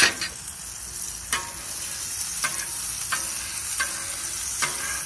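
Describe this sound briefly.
Butter and food sizzling on an overly hot Blackstone flat-top griddle, a steady hiss.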